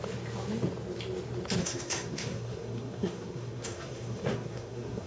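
Scattered light clicks and crackles of tortilla chips being picked out of a plastic tub and crunched, with a faint steady hum underneath.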